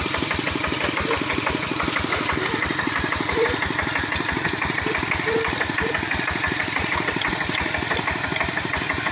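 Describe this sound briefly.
Kubota walk-behind tractor's single-cylinder diesel engine running steadily with a rapid, even knocking beat of its firing strokes.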